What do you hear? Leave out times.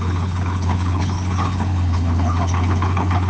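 Komatsu D51PX crawler bulldozer's diesel engine running steadily under work.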